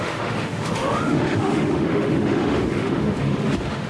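A loud, steady rushing noise like wind, with several voices crying out over it.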